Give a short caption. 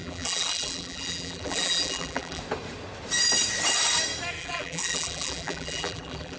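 Pakistan Railways Green Line Express passenger coaches rolling past slowly as the train pulls away from the station. The wheels clack over the rail joints.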